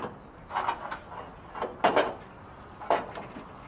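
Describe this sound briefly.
Hand tools knocking and clanking against the metal structure of an F-15's open engine bay: about a dozen sharp, irregular knocks in small clusters.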